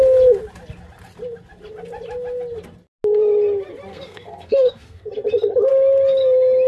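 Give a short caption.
Barbary doves (domestic ringneck doves) cooing over and over: long, slightly falling coos, each ending in a short upward note.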